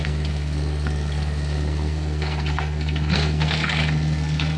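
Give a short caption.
Kobelco mini excavator's diesel engine running steadily as it works.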